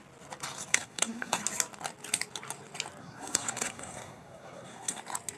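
Candy wrapper crinkling and rustling as hands shift it and the small jelly candies lying on it, a string of irregular light crackles and ticks.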